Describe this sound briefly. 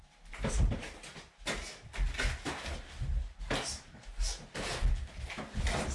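Boxing gloves smacking onto bodies and guards, mixed with feet stamping on the floor.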